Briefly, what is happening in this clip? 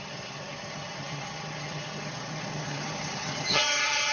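KAI CC206 diesel-electric locomotive hauling a passenger train, its engine and running noise growing steadily louder as it approaches.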